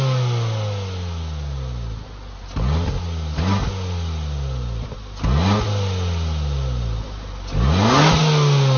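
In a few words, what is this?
car engine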